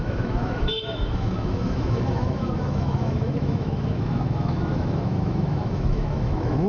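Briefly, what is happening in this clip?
Busy street ambience: a steady low rumble of traffic and crowd chatter.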